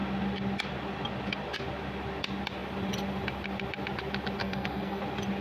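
Light metal-on-metal hammer taps on a brass drift against a small worm gearbox housing, driving a part home during reassembly. The taps come singly at first, then in a quick even run about three to four seconds in, over a steady low hum.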